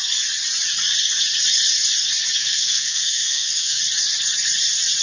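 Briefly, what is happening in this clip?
A steady, high-pitched buzzing chorus of insects in forest, with a faint low hum that comes and goes.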